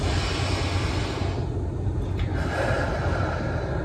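Slow, deep breathing during a yoga pose: a long, soft breath for about the first second and a half, then a second long breath from about two and a half seconds in, both faint.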